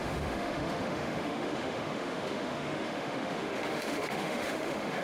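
Shallow seawater lapping and washing steadily, with a few sharp little splashes about three and a half seconds in.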